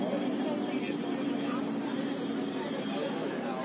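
Steady drone of a bus engine and road noise heard inside the moving cabin, with passengers' voices chattering in the background.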